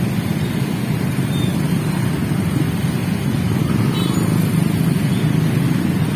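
Dense traffic of many small motorcycles and a few cars moving off together, their engines making a steady, dense low rumble.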